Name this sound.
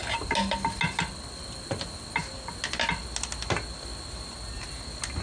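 torque wrench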